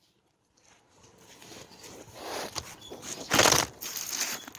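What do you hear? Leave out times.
Camera handling noise: rustling, rubbing and crackling on the microphone while the lens is covered, mixed with crunching steps.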